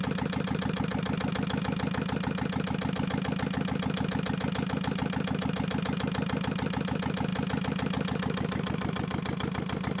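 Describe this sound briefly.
Old Hangzhou horizontal, water-cooled stationary diesel running steadily at idle with no muffler fitted, giving an even, rapid chugging beat straight from the open exhaust port.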